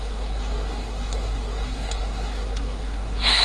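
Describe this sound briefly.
Light computer keyboard keystrokes and mouse clicks.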